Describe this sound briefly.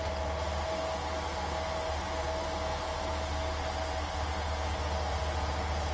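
Hydraulic press pump and motor running steadily while the ram crushes tin cans.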